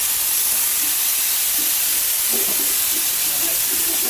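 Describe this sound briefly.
A loud, steady hiss starts abruptly and runs on.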